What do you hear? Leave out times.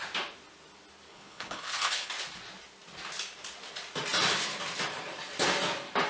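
Kitchen clatter as a metal baking tray and other kitchenware are handled: a series of knocks and clanks with some rustling.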